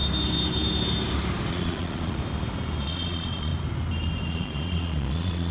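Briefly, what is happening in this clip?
Road traffic at night.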